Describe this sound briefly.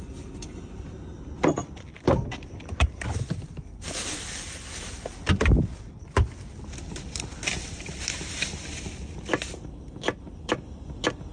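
Camp-kitchen food prep: a wooden cutting board, containers and food being handled, with scattered knocks, clicks and rustling.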